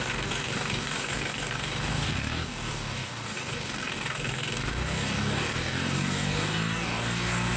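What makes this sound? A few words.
tractor engine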